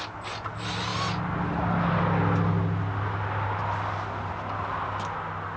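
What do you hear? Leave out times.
Cordless power driver backing out the bolts that hold a Mazda Miata's pop-up headlight. A few sharp clicks come first.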